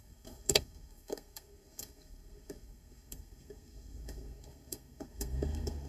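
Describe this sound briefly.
Small waves lapping at the lake shore: scattered, irregular sharp clicks and plinks.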